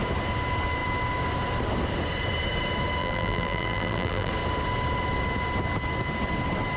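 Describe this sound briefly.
UH-60 Black Hawk helicopter in flight, heard from inside the cabin at the open door: a loud, steady rush of twin-turboshaft engine and rotor noise with a steady high whine over it.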